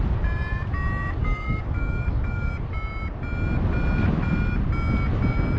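Paragliding variometer beeping about twice a second, its pitch rising over the first couple of seconds and then holding steady: the climb tone of a glider rising in thermal lift. Wind rushes over the microphone underneath.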